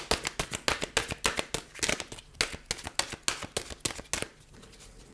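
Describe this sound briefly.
A deck of angel-message oracle cards being shuffled by hand.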